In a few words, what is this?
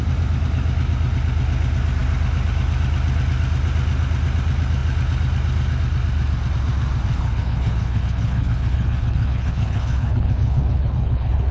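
locomotive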